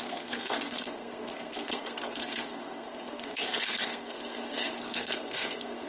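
Kitchen scissors snipping fully cooked chicken into bite-size pieces: a few irregular, sharp snips, with light crinkling of a plastic slow-cooker liner.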